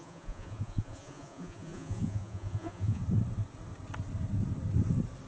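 Flying insects buzzing close by. A low, gusty rumble grows stronger from about two seconds in.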